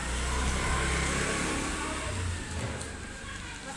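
A motor vehicle passing close by, a low rumble with a rushing noise that swells in the first second and then fades away.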